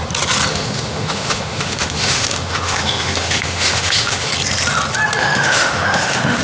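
A rooster crowing, one long drawn-out call near the end, over the crackle and sharp pops of a wood fire with cashew nuts roasting in its embers.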